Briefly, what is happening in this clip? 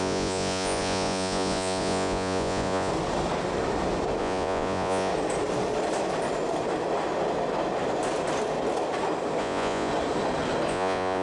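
R68A subway train pulling out of an underground station, a loud, steady rumble of the cars passing with the wheels clattering over the rail joints.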